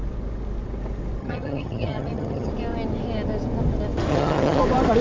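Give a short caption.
Steady low rumble of a car's engine and road noise heard from inside the closed cabin, with faint voices from outside.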